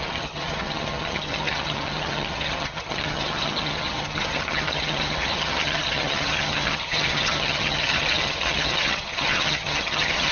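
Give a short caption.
Two whole carp deep-frying in hot oil in a stainless steel wok.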